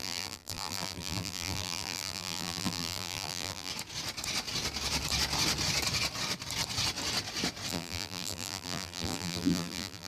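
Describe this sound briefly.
Continuous scratchy rustling and crackling as a cat paws at and chases a toy bat on fabric and a wooden floor.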